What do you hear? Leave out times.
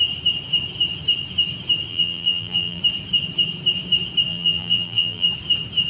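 An insect chirping steadily in a fast, even pulse of high chirps, cricket-like.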